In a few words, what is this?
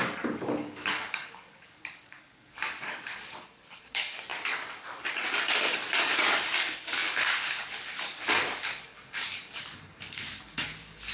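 paper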